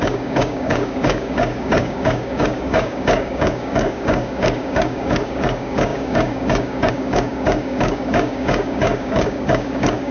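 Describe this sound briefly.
Fists working a speed bag.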